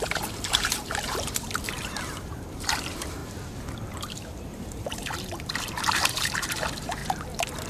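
Water splashing and trickling in irregular small bursts, busier near the start and again about five and a half seconds in.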